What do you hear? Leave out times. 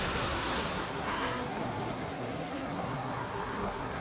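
Storm ambience of waves and wind.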